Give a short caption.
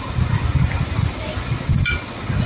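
Steady high-pitched trill of crickets.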